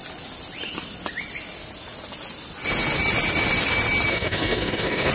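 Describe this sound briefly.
Crickets and other insects trilling steadily and faintly.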